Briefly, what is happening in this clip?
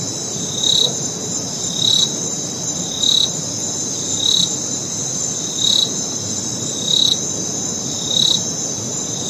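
Night chorus of insects: a steady high-pitched trilling.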